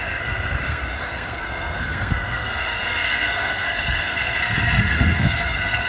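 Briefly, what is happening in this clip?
Steam train on the move, with several steady high tones over a low rumble that rises and falls.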